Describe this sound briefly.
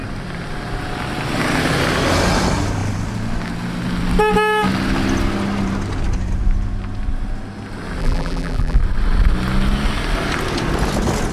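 Fiat Panda 4x4 engines running as a line of the cars drives slowly past on a dirt track, louder as they come close.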